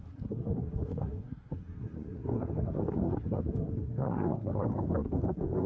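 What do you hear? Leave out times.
Wind buffeting the microphone.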